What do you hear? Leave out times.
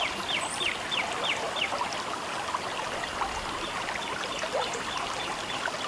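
River water trickling and babbling steadily at the bank, with faint high chirps and short runs of rapid ticking now and then.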